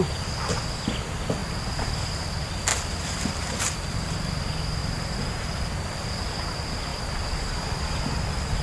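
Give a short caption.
Insects chirring at one steady high pitch.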